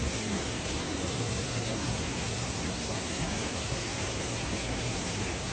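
Steady rush of falling water, an even hiss that holds level.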